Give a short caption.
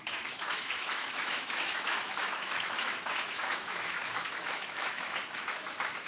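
Audience applauding.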